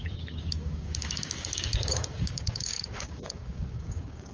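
Fishing reel on a feeder rod clicking in a quick run of sharp ticks for about two seconds, from about a second in, as a hooked fish is played.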